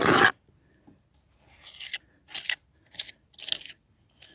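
Small steel trowel scraping and pressing lime mortar into a brick infill panel: one longer scrape at the start, then five short separate scrapes.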